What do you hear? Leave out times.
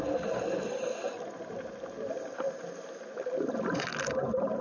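Scuba diver breathing through a regulator underwater.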